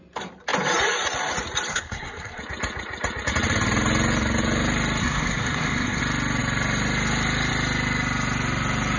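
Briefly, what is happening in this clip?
Riding lawn mower's engine being started.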